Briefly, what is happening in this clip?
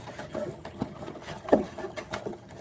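Rustling and scattered light clicks and knocks of a handheld camera being moved with clothing brushing against it.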